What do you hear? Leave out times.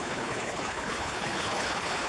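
Steady rush of a shallow, rocky river running over rapids.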